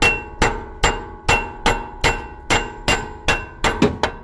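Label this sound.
hammer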